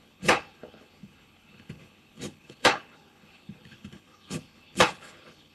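Kitchen knife slicing through a raw carrot and striking a plastic cutting board: three loud, sharp chops about two seconds apart, with softer crunches between them.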